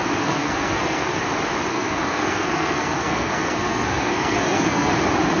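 Sea surf breaking and washing up a shallow sandy beach: a steady rushing that swells a little near the end.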